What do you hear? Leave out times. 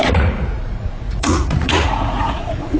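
Fingerboard wheels rolling in swelling rushes, with sharp clacks of the board.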